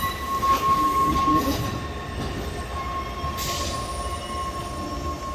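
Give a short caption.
Taipei Metro train's steel wheels squealing as it rounds the curving depot tracks at low speed, over the rumble of the cars: a long squeal made of several steady high tones.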